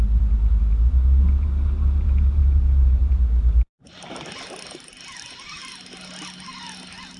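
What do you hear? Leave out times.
Knocks on a fishing boat.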